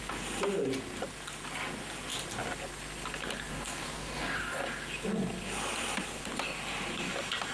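Domestic pigeons giving short coos, once about half a second in and again past the middle, among scattered sharp clicks and knocks.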